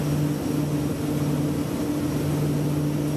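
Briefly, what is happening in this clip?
LET L-410UVP-E's Walter M601E turboprop engines and propellers running at cruise, heard from inside the cabin.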